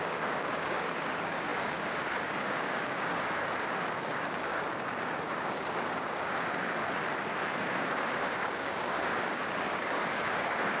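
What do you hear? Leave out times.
Honda Rebel 250's air-cooled parallel-twin engine running steadily at cruising speed, under heavy wind rush over the microphone.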